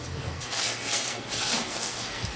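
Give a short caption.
Hands rubbing and pressing wet potter's clay, a series of irregular scraping strokes.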